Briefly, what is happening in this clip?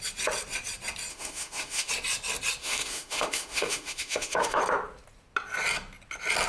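A steel scraper scraping loose, powdery plaster off a wall in a run of short strokes.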